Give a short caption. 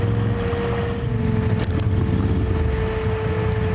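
Quad ATV engine running at low trail speed, its revs rising and falling briefly a few times, with a steady whine throughout.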